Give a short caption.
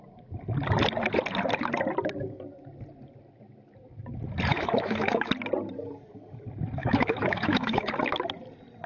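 Scuba diver breathing underwater through a regulator.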